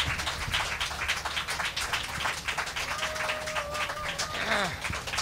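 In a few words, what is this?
audience applause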